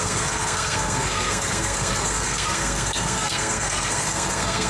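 Popcorn vending machine's internal mechanism running: a steady motor hum with a repeating mechanical rattle, and two sharp clicks about three seconds in.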